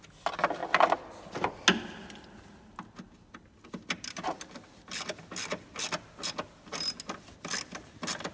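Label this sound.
ratchet wrench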